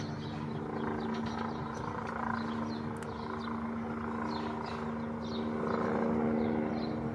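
AgustaWestland AW109SP twin-turbine helicopter flying overhead: a steady whine and hum of several tones with rotor noise, growing slightly louder about five and a half seconds in as it turns toward the listener.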